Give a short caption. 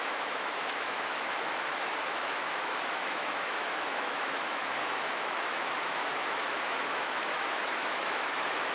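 Steady rain falling on a sago-palm-leaf thatch roof: an even hiss with faint scattered drop ticks, slowly getting a little louder.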